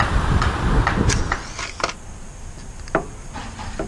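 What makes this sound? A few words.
clicks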